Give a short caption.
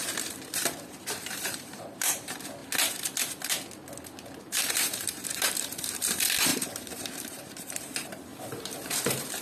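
Clear plastic packaging bag crinkling and crackling as it is handled. Irregular crackles run throughout.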